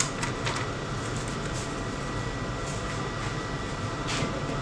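Steady mechanical hum, like a ventilation unit or running machine. A few light paper crinkles in the first second as a sheet is folded, and one more paper rustle a little past four seconds in.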